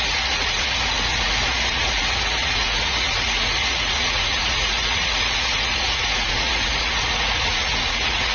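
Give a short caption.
Sawmill band saw cutting lengthwise through a mahogany log: a steady hiss of the blade in the wood over the constant hum of the mill's motor.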